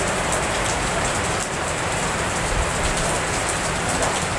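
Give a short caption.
Heavy rain falling steadily onto flooded paving and standing water: an even hiss with individual drops ticking through it.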